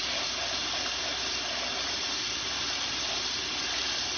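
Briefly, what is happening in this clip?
Kitchen faucet running cold water steadily into a saucepan of mustard greens as they are rinsed by hand, an even hiss of water splashing into the pot.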